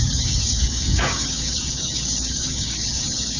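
Steady hissing noise, with one brief click about half a second in.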